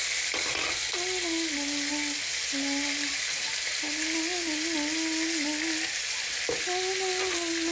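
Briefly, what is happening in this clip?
Pork belly slices sizzling steadily as they fry in a nonstick pan and are turned with tongs, with a couple of sharp clicks. A voice hums short held notes several times over the sizzle.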